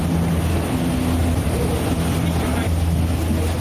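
Gondola lift terminal machinery running, a steady low hum.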